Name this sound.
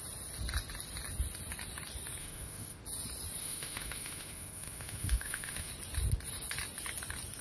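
spray paint can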